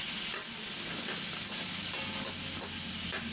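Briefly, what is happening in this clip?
Chopped meat sizzling as it fries in a metal wok on a gas burner, a steady hiss. A metal spoon scrapes and clinks against the pan many times as the meat is stirred.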